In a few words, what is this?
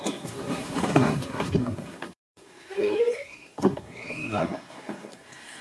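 pedal boat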